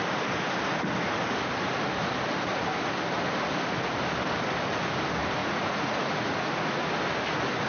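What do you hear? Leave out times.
Heavy rain falling steadily as an even hiss, with water streaming off the roof edge.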